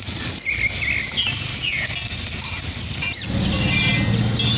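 Chopped onion sizzling in hot oil in a small iron kadai. About three and a half seconds in, a spoon starts stirring and scraping the onion around the pan.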